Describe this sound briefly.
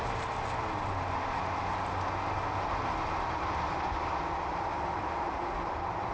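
A 2023 Chevrolet Colorado pickup driving on loose ground: the engine is a steady low hum under a rushing of tyres and wind.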